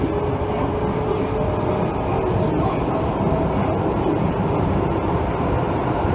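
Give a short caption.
Osaka Metro 66 series subway car running through a tunnel: a steady rumble of wheels on rail, with a motor whine that slowly rises in pitch as the train gathers speed.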